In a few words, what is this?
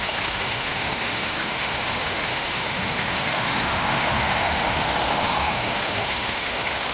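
waterfall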